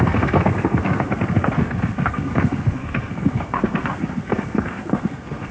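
Hoofbeats of a galloping horse, rapid and growing fainter as it rides away.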